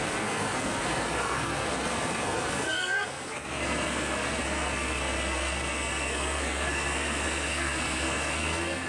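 Heavy rain pouring down with tanker trucks' diesel engines running close by. After a break about two and a half seconds in, a truck engine's low steady rumble is stronger, with a faint steady whine above it.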